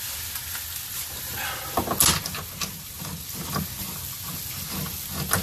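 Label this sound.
ratchet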